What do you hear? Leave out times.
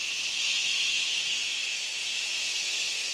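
A long, steady 'shh' breathed out through the teeth: the liver healing sound of a breathing exercise. It starts abruptly and holds without a break.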